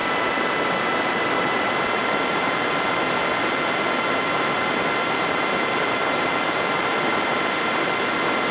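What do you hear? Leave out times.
Rotax 912UL four-cylinder four-stroke aero engine and propeller of a Kolb Mark III ultralight in steady cruise, a constant drone over a rush of air noise.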